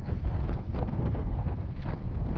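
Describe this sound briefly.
Strong wind blasting across the microphone as a loud, steady low rumble, with irregular splashes of choppy water around a kayak.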